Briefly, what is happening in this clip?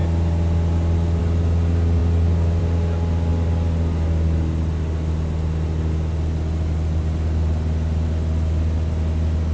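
Propeller plane engine running steadily in flight: a droning stack of steady tones over a strong low hum.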